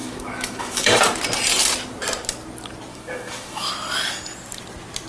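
A baking dish being lifted off an oven rack and carried, with a few clattering knocks of dish and metal rack, the loudest about half a second in.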